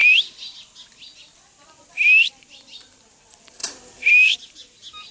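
Caged green parrot giving three loud, short screeches that rise in pitch, about two seconds apart, with faint chirping between them.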